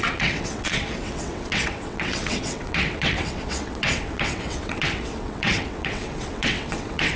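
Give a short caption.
Chalk writing on a chalkboard: a faint, irregular string of short taps and scratches as letters are stroked out, with brief pauses between strokes.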